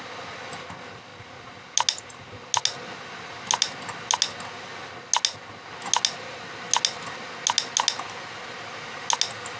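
Computer mouse clicks, about ten, starting about one and a half seconds in and coming at irregular gaps of roughly a second. Each is a quick double click of button press and release.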